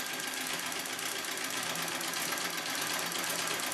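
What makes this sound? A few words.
sewing machine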